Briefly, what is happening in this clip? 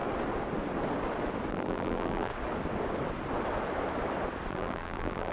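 Strong wind blowing, a steady rushing noise.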